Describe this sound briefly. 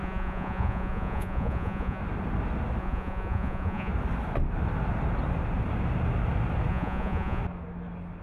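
Steady street noise of traffic and running vehicle engines, with a low hum and three brief sharp knocks.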